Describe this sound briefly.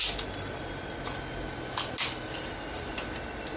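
Plastic case of a Sony DSC-H10 compact camera being prised apart with a tool: sharp clicks as the shell is levered.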